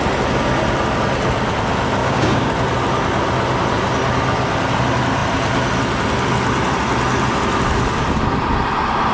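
Crane truck's engine running steadily, driving the crane's hydraulics while a load hangs on the sling, with a light knock about two and a half seconds in.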